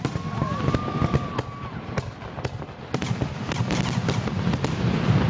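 Aerial fireworks shells bursting in quick succession: sharp bangs several times a second over a continuous low rumble of booms that grows louder in the second half. A faint thin whistle sounds for about two seconds near the start.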